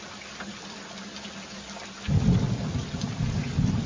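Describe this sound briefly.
Steady heavy rain, with two rolls of thunder.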